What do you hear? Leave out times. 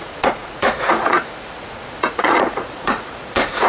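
Hammer blows on a bolt, driving it through a tight press-fit hole.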